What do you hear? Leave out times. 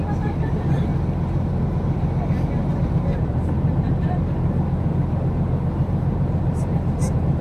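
Nissan Skyline GT-R's RB26 straight-six idling steadily, heard from inside the cabin as a low, even hum.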